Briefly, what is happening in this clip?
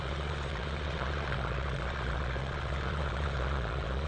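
Massey Ferguson 35 tractor's engine running steadily under load while pulling a plough through soil.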